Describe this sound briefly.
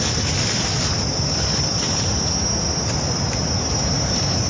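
Insect calling.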